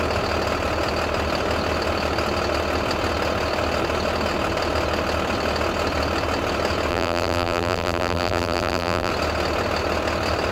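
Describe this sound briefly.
International MaxxForce DT inline-six turbo-diesel in a school bus, idling steadily.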